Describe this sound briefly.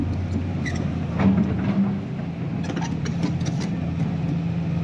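Volvo EC210 crawler excavator's diesel engine running under working load, with scattered knocks and clatter of the bucket and tracks against loose rock.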